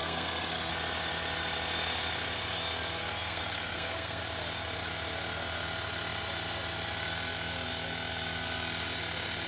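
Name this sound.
rotary saw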